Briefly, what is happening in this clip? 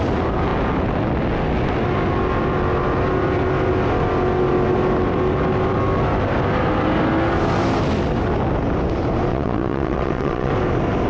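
Dirt-track race car's engine running hard under racing load, heard from inside the cockpit. Its pitch falls and rises slightly as the throttle changes.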